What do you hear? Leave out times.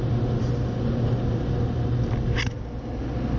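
Steady low hum of running machinery.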